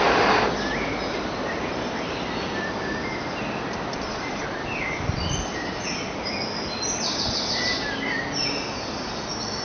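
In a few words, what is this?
camping stove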